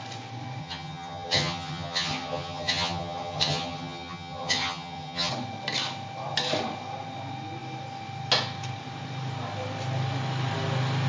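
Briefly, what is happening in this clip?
Kitchen utensils knocking.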